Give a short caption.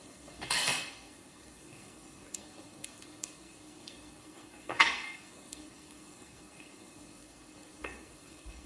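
Cooking utensils clattering against an electric hot pot and grill plate.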